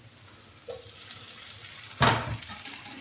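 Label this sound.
cooking utensils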